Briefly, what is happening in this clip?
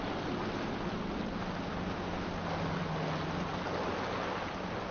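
Intrepid center-console boat with twin Mercury 400 outboard motors running at planing speed.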